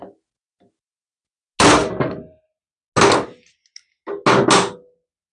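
Hammer blows on a steel driver, seating a loose valve seat down into its bore in a Briggs & Stratton overhead-valve cylinder head. A light tap comes first, then four hard metallic strikes, each ringing briefly: one about two seconds in, another about a second later, and a quick pair near the end.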